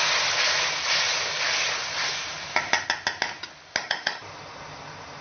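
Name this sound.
frying masala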